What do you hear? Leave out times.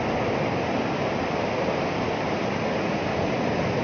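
Sea surf breaking on a sandy beach, a steady rush of waves with wind on the microphone.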